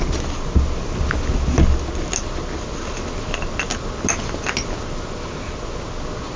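Cats moving about and playing with a silver vine stick on the floor: scattered light clicks and taps, with a duller knock about one and a half seconds in and a sharper click about four seconds in.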